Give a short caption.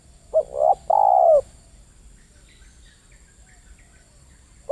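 Spotted dove cooing.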